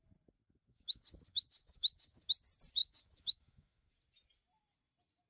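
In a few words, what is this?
tit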